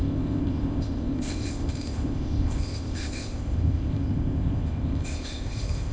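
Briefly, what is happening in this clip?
Container ship in a storm: a steady low drone of engine and hull vibration with a constant hum, overlaid by repeated short, high squealing creaks from the ship's structure and fittings.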